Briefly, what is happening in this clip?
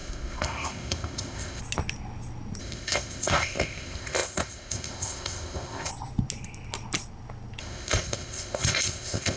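Metal bangle bracelets clinking together and knocking against a handheld phone as the arm moves, in irregular clicks, taps and short metallic jingles.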